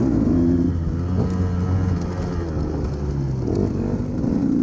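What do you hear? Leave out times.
2018 KTM 150 SX two-stroke motocross bike running hard, its engine pitch climbing and dropping again and again as the throttle is opened and shut.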